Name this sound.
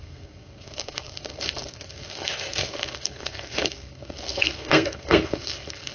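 slime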